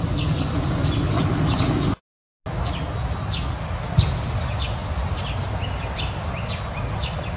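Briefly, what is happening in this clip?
Outdoor forest ambience.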